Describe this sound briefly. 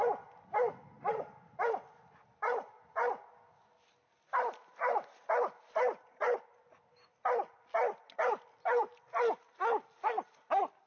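Redbone coonhound treeing.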